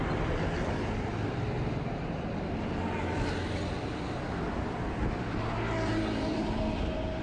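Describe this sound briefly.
Road traffic heard from a moving road bike: cars and motorbikes running along the highway, with wind rushing over the microphone.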